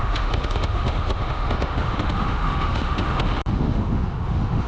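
Wind buffeting a riding cyclist's camera microphone, with road noise under it and scattered light ticks; the sound breaks off for an instant about three and a half seconds in.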